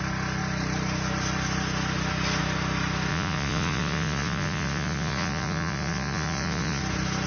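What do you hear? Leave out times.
Earthquake Victory rear-tine tiller's 196 cc Kohler single-cylinder engine being pull-started.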